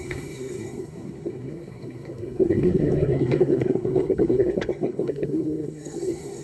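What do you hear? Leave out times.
Muffled underwater sound of a diver's breathing.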